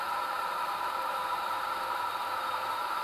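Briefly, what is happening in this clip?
Steady hiss with a high whine on the flight deck of an Airbus A350-900 while engine 2, a Rolls-Royce Trent XWB, spools up in its auto start just after light-off.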